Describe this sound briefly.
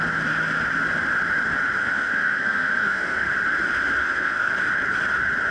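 Jet ski engine running steadily under way, a constant high-pitched drone that holds the same pitch throughout.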